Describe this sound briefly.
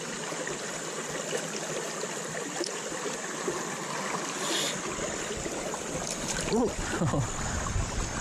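Shallow, fast-flowing river water running steadily over rocks close by, a continuous rush and gurgle.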